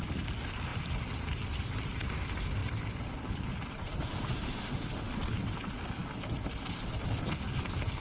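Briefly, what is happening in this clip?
Wind rushing over an action camera's microphone, with the mountain bike's tyres rolling over gravel and dry leaves during a fast downhill run.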